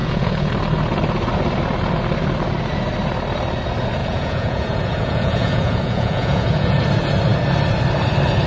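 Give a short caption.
Mi-171A2 helicopter flying low overhead.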